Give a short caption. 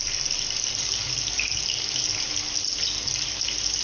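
Onions and green peppers sizzling steadily in a wok, with a few small crackles.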